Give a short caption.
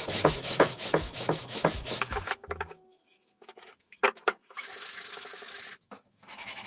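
Hand sanding and filing of bandsaw-cut wood. Quick back-and-forth rubbing strokes of abrasive over the curved wooden edges come first. After a brief pause, a flat metal hand file rasps over the wood in runs of strokes.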